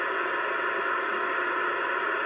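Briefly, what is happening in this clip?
A Uniden CB radio's speaker hissing with steady static and several held whistle tones.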